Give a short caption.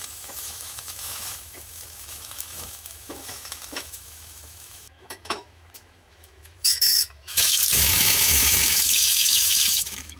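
Boiled corn cob roasting over a gas burner flame on a stainless wire grill rack: a steady low hum of the flame with scattered crackles and pops as the kernels char.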